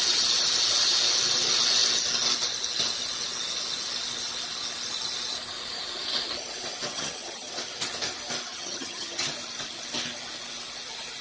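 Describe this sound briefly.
CNC cutting machine working through a panel.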